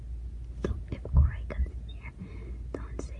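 Children whispering, with short clicks and rustles and one soft thump a little under one and a half seconds in.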